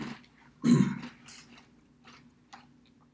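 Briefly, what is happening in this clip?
Paqui Carolina Reaper tortilla chip being bitten and chewed.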